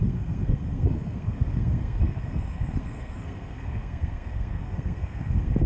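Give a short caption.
Wind buffeting the camera microphone.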